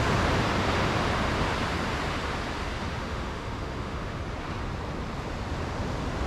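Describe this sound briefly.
Sea waves breaking and washing up a beach.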